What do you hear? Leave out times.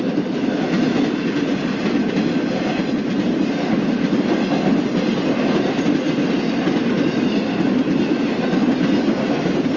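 BNSF freight train's cars rolling past at speed: a steady, loud rolling noise with repeating clatter from the wheels.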